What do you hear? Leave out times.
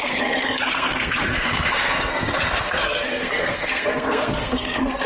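Mountain bike ridden along a dirt trail, heard from a camera strapped to the rider: a steady rush of wind and tyre noise, with many small knocks and rattles over the bumps.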